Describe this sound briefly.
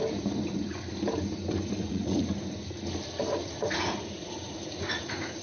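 Kitchen work: a knife and dishes click and knock at irregular intervals.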